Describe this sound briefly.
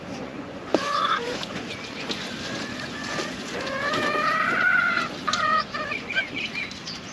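Chickens clucking and calling at intervals.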